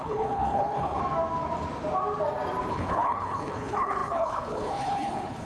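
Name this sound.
streetcar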